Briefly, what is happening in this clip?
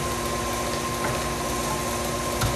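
Tilt-head stand mixer running steadily at raised speed, beating cake batter, with a constant high whine over its motor hum.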